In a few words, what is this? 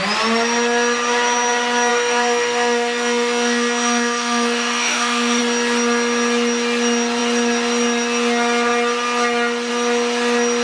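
power sander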